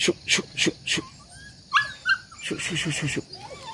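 Hunting dogs yipping: four quick, sharp yips in about the first second, then a fast run of yelps around the middle, with faint bird chirps behind.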